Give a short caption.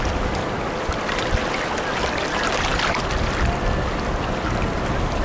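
Water lapping and splashing against shoreline rocks, with scattered small splashes over a faint steady hum.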